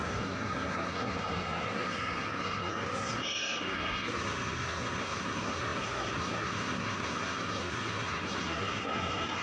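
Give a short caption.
Tata Hitachi excavator's diesel engine running steadily, with a steady whine over the engine noise.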